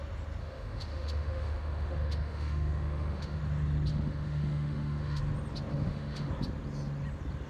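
A motor vehicle's low engine hum, growing louder through the middle and easing off toward the end, with short high chirps repeating about twice a second.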